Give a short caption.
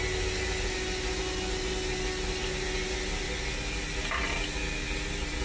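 Steady workshop machinery noise with a low rumble and a faint steady hum.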